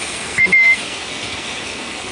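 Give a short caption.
Small forest waterfall splashing over mossy rocks: a steady rush of water.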